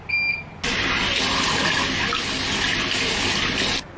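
A Bosch front-loading washing machine gives one short high beep as its control panel is pressed, then, just under a second in, water starts rushing in steadily as the machine begins filling for a wash.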